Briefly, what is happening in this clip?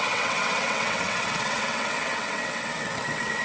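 Engines of stopped light trucks idling steadily.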